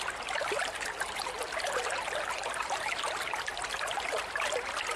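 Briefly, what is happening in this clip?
Water trickling and splashing steadily as a small spout pours into a koi pond, a continuous stream of many small splashes.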